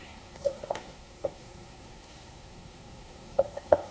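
A few light, sharp taps of a chef's knife on a plastic cutting board as a small red chili is cut, a couple about a second in and a quick cluster near the end.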